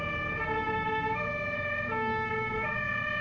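Fire engine's two-tone siren sounding, switching steadily between a lower and a higher note about every three quarters of a second, heard from inside the vehicle over its engine rumble.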